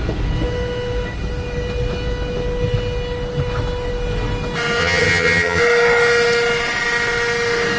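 Cordless handheld ION VAC vacuum running over a rug: a steady, high-pitched motor whine over the hiss of suction. The whine grows brighter and a little louder about halfway through.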